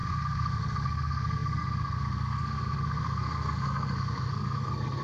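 Motorcycle engine running at a steady speed: an even low rumble with a thin steady whine above it.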